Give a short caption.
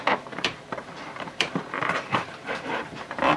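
Hand work on leather: an uneven run of short scratching and rasping strokes mixed with small clicks.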